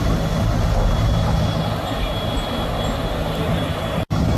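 Passenger launch MV Tasrif-3's diesel engines running with a steady low rumble as the vessel comes in to the ghat, with a thin steady high whine over it. The sound cuts out for an instant near the end.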